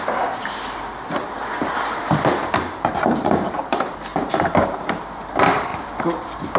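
Plastic engine cover being set over a 2.0 HDI diesel engine and pressed down onto its mounts: a string of irregular knocks and clicks, the loudest about five and a half seconds in.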